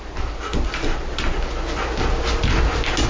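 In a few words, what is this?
dog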